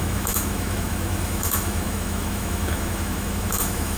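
Three computer mouse clicks: about half a second in, again about a second later, and near the end. A faint steady low hum runs underneath.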